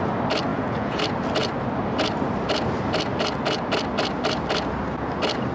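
Camera shutters clicking, some single shots and some quick runs of several, over steady background noise.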